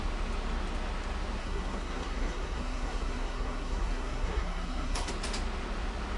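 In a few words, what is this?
welder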